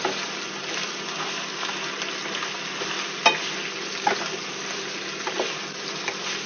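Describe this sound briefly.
Onions and smoked fish sizzling in hot oil in a non-stick wok, stirred with a wooden spatula that clicks and knocks against the pan now and then.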